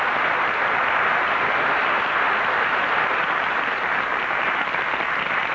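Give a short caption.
Studio audience applauding, a steady wash of clapping.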